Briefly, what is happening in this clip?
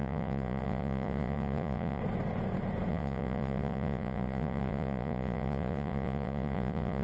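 Ultralight airbike's engine and pusher propeller running at steady cruise power in flight, one unchanging drone, with wind noise from the open airstream.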